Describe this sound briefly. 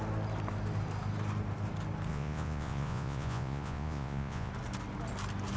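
Pea gravel crunching and clicking under footsteps in irregular bursts, over a steady low hum.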